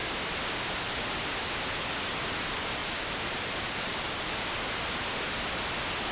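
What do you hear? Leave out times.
Loud, steady static hiss from the audio channel of an analog 5.8 GHz FPV video downlink.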